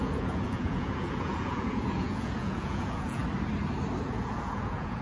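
Steady low background rumble with no distinct events in it.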